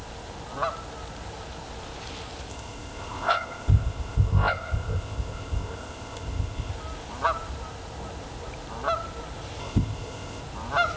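Distant bird calls: about six short calls spaced unevenly, a second or more apart, over a quiet background. A low rumble comes in about three and a half seconds in and lasts a couple of seconds, and a short thump follows about nine and a half seconds in.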